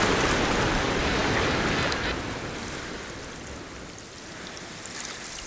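Rushing sea water and surf, a steady wash that fades to a much quieter hiss about two and a half seconds in.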